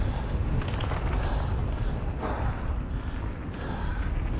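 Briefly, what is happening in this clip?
Wind buffeting an action camera's microphone on a mountain bike descending a dirt trail, with tyres rolling over the dirt and scattered knocks and rattles from the bike over bumps.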